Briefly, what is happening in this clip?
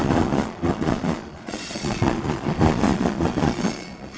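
Freight cars of a passing CSX train, open-top gondolas, rolling by close at hand: steel wheels clattering and rumbling on the rails, loud and continuous.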